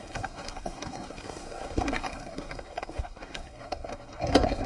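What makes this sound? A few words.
wind and footsteps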